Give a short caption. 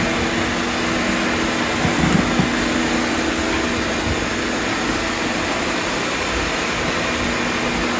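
Several robot vacuum cleaners running with a steady motor hum.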